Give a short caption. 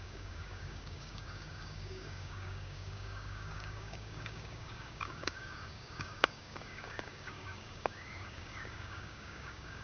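Woodland ambience: birds call in the background over a steady low hum, with scattered sharp clicks and crackles throughout and a few louder pops.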